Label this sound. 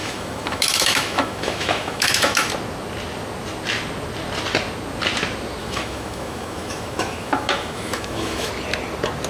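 torque wrench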